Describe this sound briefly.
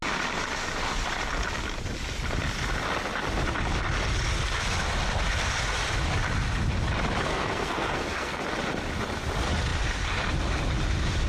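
Wind buffeting an action camera's microphone with the hiss and scrape of skis on packed snow, as a skier runs down a groomed slope.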